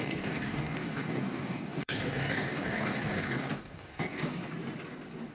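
Hard plastic wheels of a Little Tikes Cozy Coupe ride-on toy car rumbling as it is pushed across a concrete floor, easing off briefly about three and a half seconds in and then going on.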